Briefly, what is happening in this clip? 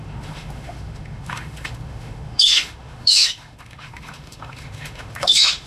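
Baby monkey giving short, shrill, high-pitched squeals again and again in irregular bursts while being bathed, with water being poured and splashing in a plastic basin.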